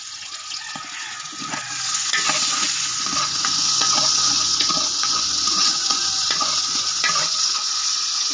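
Garlic and onion sautéing in oil in a large metal pot, sizzling, while a metal ladle scrapes and taps against the pot as they are stirred. The sizzle gets louder about one and a half seconds in.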